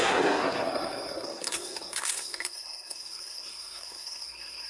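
The echo of a Type 99 Arisaka rifle shot (7.7×58 mm Japanese) rolling away and fading over the first second and a half, then a few sharp metallic clicks of the bolt being worked about two seconds in. Insects buzz steadily throughout.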